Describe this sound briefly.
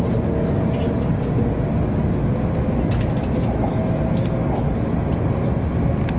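Hokuriku Shinkansen train heard from inside the passenger cabin as it pulls out of the station and gathers speed: a steady running rumble with a motor whine that climbs slowly in pitch as the train accelerates.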